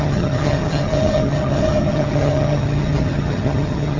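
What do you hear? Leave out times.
Stadler Citylink tram-train running, heard from inside the passenger car: a steady rumble from the running gear.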